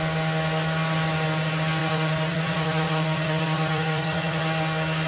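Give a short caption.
Craftsman 20V cordless random-orbit palm sander running at a steady speed with its pad pressed against a wooden cutting board, giving a constant motor hum with the scratch of sandpaper on wood.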